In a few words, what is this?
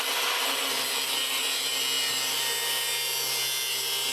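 hand sanding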